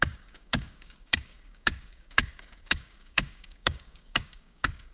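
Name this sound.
chopping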